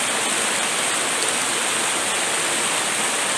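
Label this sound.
river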